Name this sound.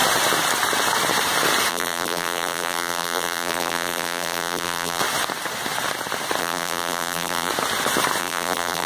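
rain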